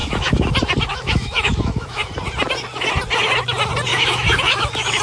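A large mixed flock of gulls and black skimmers calling, a steady chatter of many short overlapping calls, with low thumps on the microphone.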